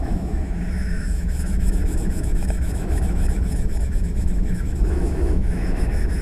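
Stylus tip rubbing and scratching back and forth on an iPad's glass screen in quick, continuous scribbling strokes while a shape is filled in by hand.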